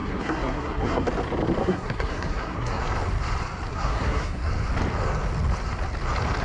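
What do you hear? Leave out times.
Wind rushing over an action camera's microphone on a mountain bike descending a dirt trail.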